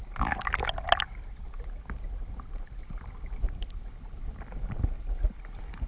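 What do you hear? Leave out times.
Muffled water noise heard through a submerged camera: a steady low rumble of water moving around it as a person swims, broken by several sharp splashes or knocks.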